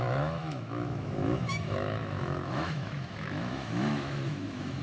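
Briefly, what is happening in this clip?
Enduro motorcycle engines revving up and down over and over as riders work the throttle through ruts and sand, one bike after another.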